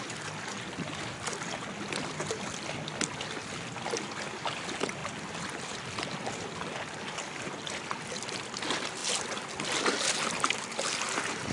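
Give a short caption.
Small waves lapping and splashing.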